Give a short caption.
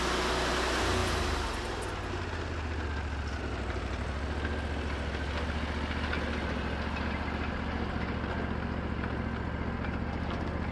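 Wood-Mizer LT40 bandsaw mill running under load, its band blade sawing through white pine with a steady hiss over the engine.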